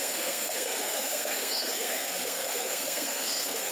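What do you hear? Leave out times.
A small rocky forest stream trickling and splashing over stones into a pool, a steady even rush of water.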